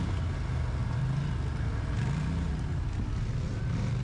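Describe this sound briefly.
ATV engine running on a trail ride.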